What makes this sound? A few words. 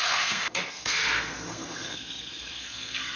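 pouring water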